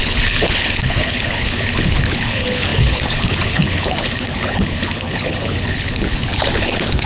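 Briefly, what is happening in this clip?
Wind buffeting the microphone over water lapping against the boat, with faint ticking from a spinning reel being cranked as a hooked crappie is reeled in.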